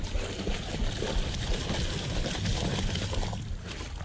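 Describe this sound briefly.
Water, carrying stocked trout, poured from a plastic five-gallon bucket into a shallow stream: splashing and sloshing.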